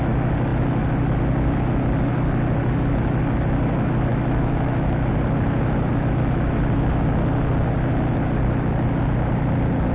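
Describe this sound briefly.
Fanagoria microlight trike's rear pusher engine and propeller running loud and steady in flight, an even drone with no change in power.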